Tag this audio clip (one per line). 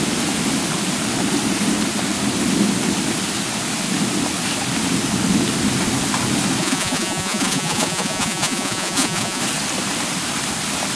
ambience
ambient
field-recording
lightning
nature
outdoor
rain
rainstorm
storm
thunder
thunderstorm
weather
wind